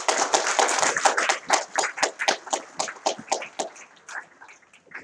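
Audience applauding, dense at first and thinning out to scattered claps over the last second or so.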